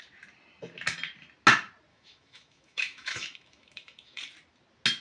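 Eggs being cracked open into a stainless steel bowl: several sharp cracks and taps of eggshell, the loudest just under two seconds in.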